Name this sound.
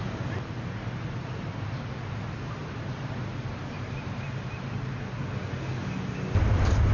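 ambient noise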